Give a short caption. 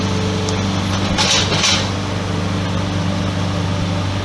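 A steady low mechanical hum.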